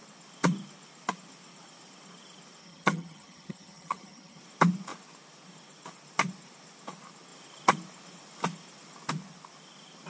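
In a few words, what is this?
chopping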